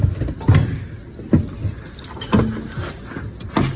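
Sharp metal clunks and knocks, about five in four seconds, as a BMW E36's 188 mm rear differential is heaved up and knocked into place against the subframe.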